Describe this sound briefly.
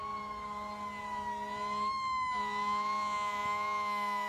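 Fire engine sirens on a responding E-One apparatus.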